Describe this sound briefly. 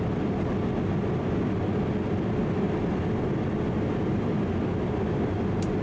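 Steady, unchanging low rumble of an All Nippon Airways Boeing 787-8 jet airliner, with a fainter rush of higher noise over it.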